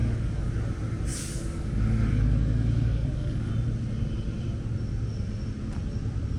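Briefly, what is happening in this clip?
Steady road traffic, engines running.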